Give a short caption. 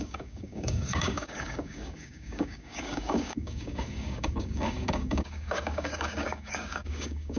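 Close-up handling noises of a small plastic toy kitchen cabinet and paper: rubbing, scraping and rustling as paper lining is pressed into the cabinet, with scattered light clicks and taps from the plastic parts and cabinet doors.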